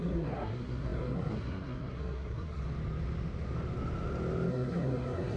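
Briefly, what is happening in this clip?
Steady engine and road noise from a car driving through city streets.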